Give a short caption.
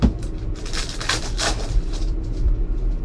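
Trading cards being handled.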